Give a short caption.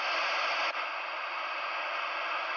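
President Johnny CB radio's receiver hissing at full volume with the squelch off and no antenna: its own noise, loud and steady, which marks it as a 'total noise-box' (szumofon), a radio of poor class.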